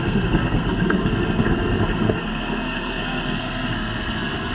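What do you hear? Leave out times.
Diver breathing through a scuba regulator underwater.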